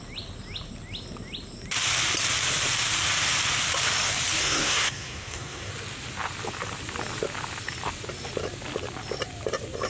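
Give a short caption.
Outdoor ambience: a bird calling in three runs of quick descending chirps over a steady high insect drone and rhythmic insect chirping.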